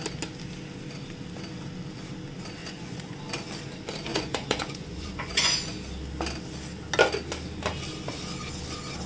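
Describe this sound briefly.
A spatula stirring and scraping flour and butter in a non-stick pan over a steady sizzle, cooking a roux for white sauce, with irregular knocks of the spatula against the pan.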